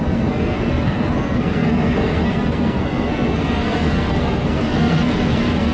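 Local diesel train running steadily along the line: a low engine drone over continuous rail and wheel noise, with a brief cut-out just after the start.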